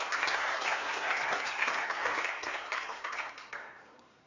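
Audience applauding. The clapping starts at once and fades out about three and a half seconds in.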